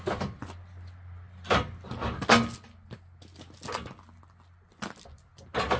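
A steel hand pallet jack being hauled over gravel and handled: irregular metal clanks and rattles, loudest about one and a half and two and a half seconds in and again near the end as it is lifted. A low steady hum runs underneath.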